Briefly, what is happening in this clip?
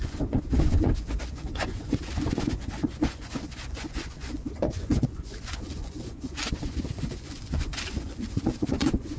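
Cloth wiping and rubbing over surfaces.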